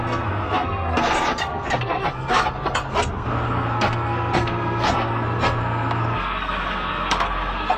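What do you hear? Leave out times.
Car interior noise.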